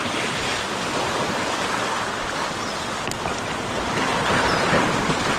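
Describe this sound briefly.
Waves washing against the jetty's rocks, a steady rushing with wind buffeting the microphone.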